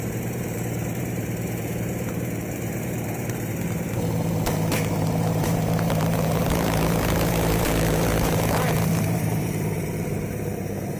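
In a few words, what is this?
motorcycle engine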